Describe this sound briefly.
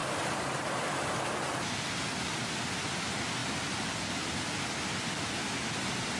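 Steady rushing of a mountain stream's flowing water.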